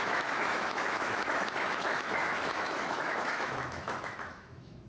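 Audience applauding in a large hall, dying away about four seconds in.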